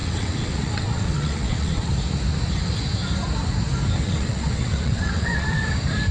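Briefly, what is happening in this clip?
Evening outdoor ambience: a steady high chirring of insects over a low, even rumble.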